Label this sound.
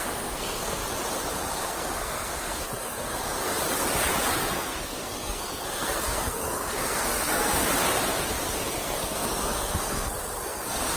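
lake waves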